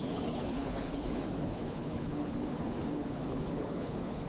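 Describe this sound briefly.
Mumbai AC EMU suburban electric train rolling along a station platform at close range: a steady, unbroken rumble of wheels and running gear with a faint hum.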